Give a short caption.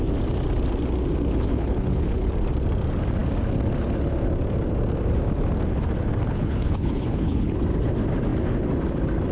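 Onboard sound of a go-kart's small engine running hard at racing speed, its pitch rising and falling with the throttle through the corners, mixed with heavy wind noise on the camera microphone.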